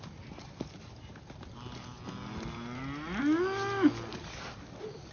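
A calf bawling once: a call of about two seconds that starts low, rises in pitch and breaks off.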